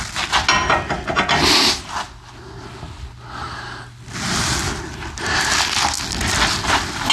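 Steel tools clinking and rattling as they are handled and fitted onto a hub puller, in clusters of sharp clicks about a half and one and a half seconds in and again near the end.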